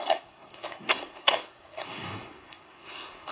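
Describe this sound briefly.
Irregular clicks and knocks of a plastic thermal detonator prop and its stand being handled.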